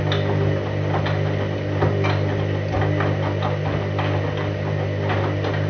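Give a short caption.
Candy Grand'O Vita washing machine turning its drum during the wash.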